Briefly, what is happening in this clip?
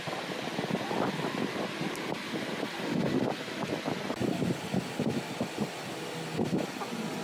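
Small wooden blocks being set down by hand and knocked against one another, giving irregular light clicks and taps over a steady background hiss.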